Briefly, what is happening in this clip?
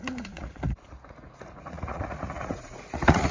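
Mountain bikes coming down a rocky dirt trail.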